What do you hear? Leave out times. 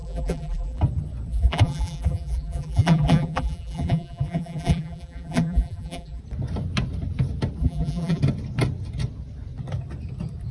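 Screwdriver and fingers working on an old stereo's circuit boards and sheet-metal chassis: scattered clicks, small knocks and scrapes.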